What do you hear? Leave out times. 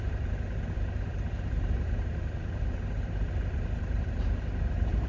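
Compact tractor's diesel engine running steadily.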